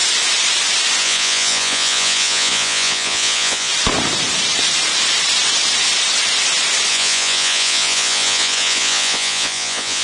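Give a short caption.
Maltese ground fireworks, a metal frame of spinning fire wheels and fountains, burning with a steady, loud hiss.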